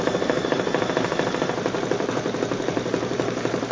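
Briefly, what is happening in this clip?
Brother Luminaire single-needle embroidery machine stitching at speed through clear vinyl layered over quilted fabric.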